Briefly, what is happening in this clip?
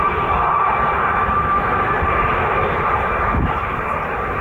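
Fixed-wing aircraft engine droning as it flies its display, a steady noisy sound with a steady high whine over a low rumble.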